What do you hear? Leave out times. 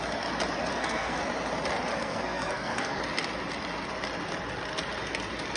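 Model train rolling past on its track.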